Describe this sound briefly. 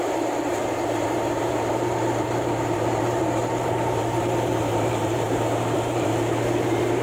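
Rice combine harvester running steadily while it cuts rice: engine and threshing machinery make a constant low hum under dense machine noise.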